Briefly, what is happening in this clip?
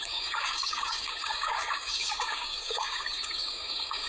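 Helmeted terrapins thrashing at the water's surface as they seize and tear at birds: a steady rush of splashing water broken by many short, irregular splashes.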